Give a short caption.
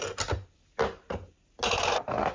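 Metal clicks, knocks and rattles from a Samsung Slim Fit wall-mount plate and its wire bracket as they are handled and screwed onto the back of a TV with a screwdriver.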